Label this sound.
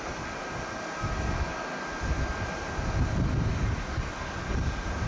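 jet airliner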